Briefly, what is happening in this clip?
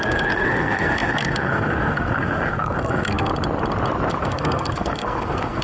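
Steady wind rush and airframe noise on a camera mounted on a human-powered aircraft during its run down the runway.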